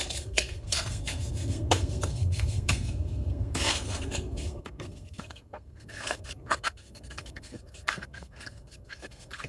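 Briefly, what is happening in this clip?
Hand tools scraping, scratching and tapping in wet mortar mix, irregular strokes throughout.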